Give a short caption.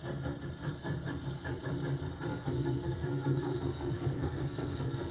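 Huckleberry Railroad narrow-gauge steam locomotive No. 152 running past with its wooden coaches.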